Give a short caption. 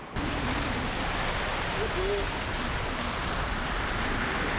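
Steady hiss of surf breaking on the shore mixed with wind on the microphone.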